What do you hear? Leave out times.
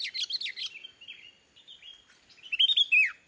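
Sooty-headed bulbul singing.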